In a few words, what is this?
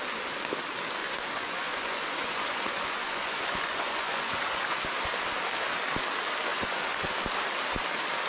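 rain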